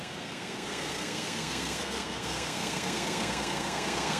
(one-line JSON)
{"title": "Brussels, Belgium - Go-kart racing", "date": "2013-06-30 17:52:00", "description": "This is a recording made at Udo's request during a recent adventure in Brussels! We were walking to the final venue for the Tuned City Festival when we heard the wonderful sonorities of go-karting cascading down the street. Udo asked me to record the sound for him, so here is what I heard outside, looking across the tarmac and watching the drivers. ENJOY! Recorded with Audio Technica BP4029 stereo shotgun and FOSTEX FR-2LE recorder.", "latitude": "50.91", "longitude": "4.42", "altitude": "14", "timezone": "Europe/Brussels"}